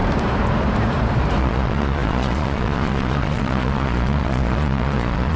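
Outdoor downtown city ambience: a steady, even low rumble with no distinct events.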